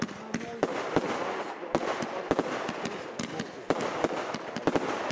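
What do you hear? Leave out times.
Fireworks going off in quick succession: a dense, irregular run of sharp bangs and pops over a steady hiss.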